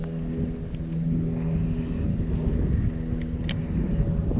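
An engine running steadily with an even, unchanging hum that stops near the end. Two sharp clicks come shortly before it stops.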